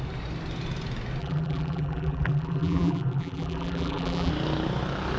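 Street traffic, with a car engine running close by that is loudest about two and a half seconds in.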